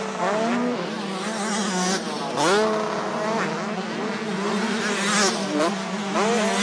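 Several motocross bikes racing, their engines revving up in repeated rising sweeps as riders accelerate and change gear, with one engine overlapping another.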